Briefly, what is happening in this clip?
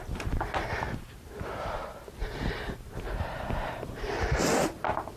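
A woman exercising with dumbbells.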